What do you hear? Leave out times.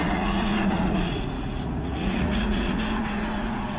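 Off-road vehicle engine running at steady revs.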